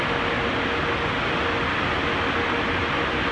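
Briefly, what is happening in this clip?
Bank of tunnel car-wash blower dryers running at full power: a loud, steady rush of air with a constant whine from the fans.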